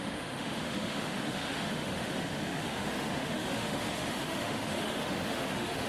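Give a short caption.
Heavy surf from a rough, storm-whipped sea breaking on rocks: a continuous loud wash of noise.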